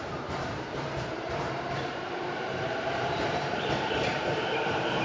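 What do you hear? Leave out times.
JR East E233-1000 series electric train pulling out of the platform and accelerating past. Its traction motors give a whine that rises in pitch over the rumble of the wheels on the rails.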